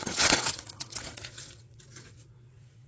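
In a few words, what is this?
foil wrapper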